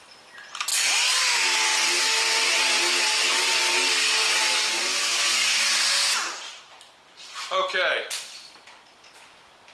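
Air-powered dual-action orbital sander wet-sanding clear coat with 4,000-grit paper. It starts about a second in with a high whine and a hiss of air, runs steadily for about five and a half seconds, then winds down and stops.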